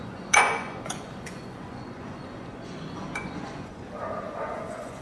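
Spoon clinking against a small glass jar as chutney is scooped in: one loud ringing clink about half a second in, then a few lighter taps.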